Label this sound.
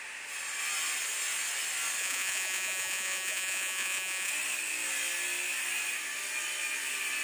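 power tool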